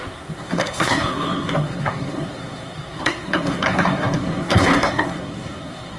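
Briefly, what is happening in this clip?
Wooden pull-out shelves in a corner kitchen cabinet sliding on their runners as they are pushed in, with sharp knocks as they bump into place.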